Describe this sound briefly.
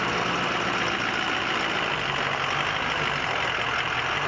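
A vehicle engine idling steadily under a constant rushing noise.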